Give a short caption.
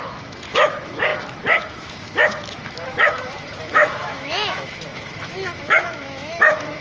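A flock of domestic geese honking.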